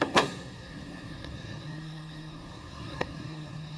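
Chevrolet Express van's hood being shut: two thumps close together, the second the louder. A single sharp click follows about three seconds later, over a steady low hum.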